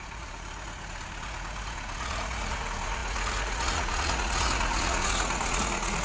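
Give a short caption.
Sonalika DI-60 RX tractor's diesel engine running as the tractor drives up, passes close by and pulls away.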